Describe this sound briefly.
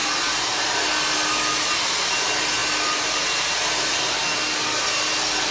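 Stick vacuum cleaner running steadily on a rug: a constant motor tone over a rushing hiss.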